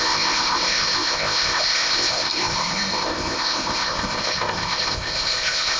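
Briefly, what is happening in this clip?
In-car sound of a touring race car's engine under full throttle, pulling up through the gears along a straight.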